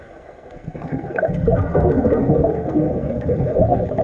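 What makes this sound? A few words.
scuba bubbles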